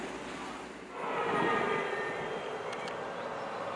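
A vehicle driving by: engine and tyre noise that swells about a second in, then settles to a steady hum.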